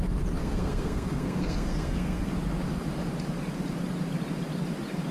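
Steady low outdoor background rumble and hum, with a few faint, short high chirps.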